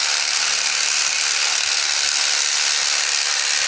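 Electric fillet knife switched on abruptly and running with a steady buzz as its blades cut the rib cage away from a perch fillet.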